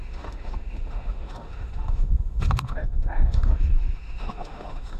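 A small hooked pike splashing at the water's surface as it is reeled in, with sharp splashes about two and a half seconds in, over a loud, steady low rumble.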